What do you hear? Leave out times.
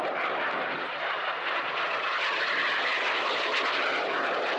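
Jet noise from the Red Arrows' BAE Hawk T1 jets and their Adour turbofan engines as they fly their display: a continuous loud rushing.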